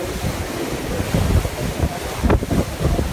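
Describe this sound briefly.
Wind buffeting the microphone on a moving boat, over a steady rush of river water.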